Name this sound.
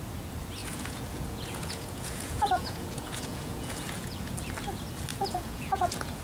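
animal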